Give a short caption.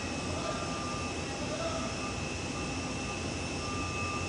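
Steady jet whine and rumble of a parked airliner at the gate.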